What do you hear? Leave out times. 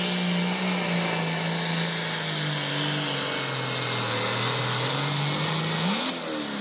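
Super farm pulling tractor's turbocharged diesel engine running flat out under load as it pulls a weight-transfer sled.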